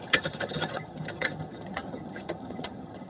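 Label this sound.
sheet metal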